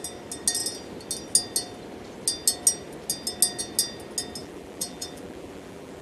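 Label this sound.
animal bell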